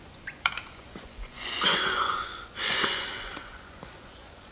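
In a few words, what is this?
breathing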